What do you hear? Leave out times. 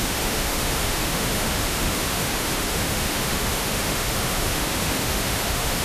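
Steady, even hiss of pink noise, like radio static, serving as the masking bed of a subliminal affirmation recording.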